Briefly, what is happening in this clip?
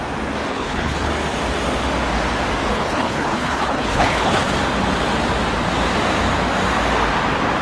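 City road traffic noise, with low rumbling surges through the first two-thirds.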